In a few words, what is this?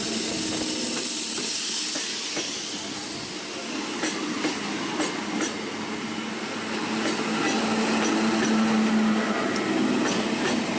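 train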